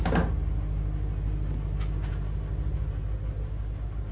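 Steady low hum of a diesel engine running aboard the boat, with two light clicks about two seconds in.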